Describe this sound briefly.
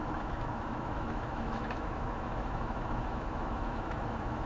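Steady road and engine noise heard from inside a moving car: a constant low rumble of tyres on the sealed road and the engine running at cruising speed.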